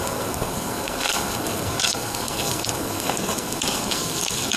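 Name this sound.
cat claws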